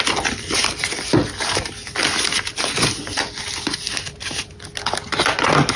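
Paper banknotes and cash envelopes being handled and shuffled, rustling in a run of short, irregular strokes, with a louder flurry near the end.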